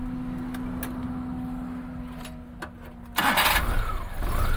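A steady low hum stops about three seconds in. The Maruti Omni's three-cylinder petrol engine then cranks briefly, catches at the first attempt, and runs with a pitch that rises and falls. The quick start comes just after its valve clearances were adjusted to cure misfiring and late starting.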